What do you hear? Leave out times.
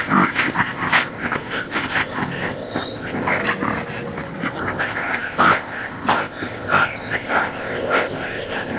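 A dog hanging from a tree branch by its clenched jaws, making short, irregular breathy noises as it swings.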